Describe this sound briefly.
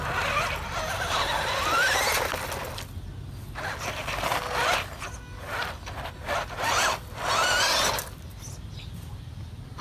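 Electric RC monster truck driven in repeated throttle bursts on loose gravel: the motor whines, rising and falling in pitch with the throttle, while the tyres spin and scrape through the stones, with short pauses between runs.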